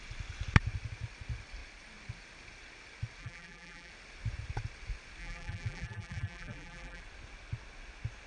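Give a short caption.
Steady rush of river water pouring over and through metal grates, with scattered low thumps.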